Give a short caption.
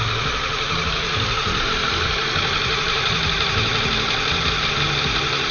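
Small Lego electric motors running with a steady whir and uneven throb: the gantry crane's drive motors moving a container, together with the motor-driven Lego pneumatic compressor.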